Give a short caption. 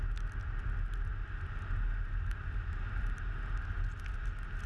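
Rally car driving at speed: a steady, unbroken rumble of engine, tyres and wind, with no let-up.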